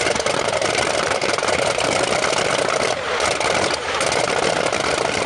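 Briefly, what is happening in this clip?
A Kamov Ka-26 helicopter's radial piston engine on a cold start.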